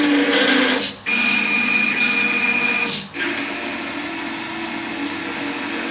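Stepper motors of a homemade pen plotter driving the pen carriage, a steady pitched whine that shifts in pitch as the moves change. Twice, about half a second in and again a couple of seconds later, it breaks off with a click and a brief pause, and a higher tone is heard between the two breaks.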